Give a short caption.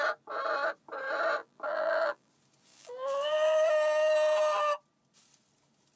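Domestic hens calling: a drawn-out call.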